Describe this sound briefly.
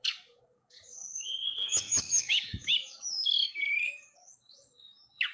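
A caged tledekan gunung singing vigorously: a near-continuous run of high, varied whistled phrases and rapid note series, with short pauses between them.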